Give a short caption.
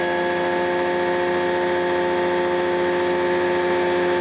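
Rans Coyote ultralight's engine and propeller running steadily in flight, heard from inside the open-sided cockpit.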